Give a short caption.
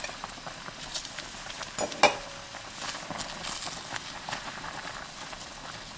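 Broth boiling steadily in a stainless steel saucepan.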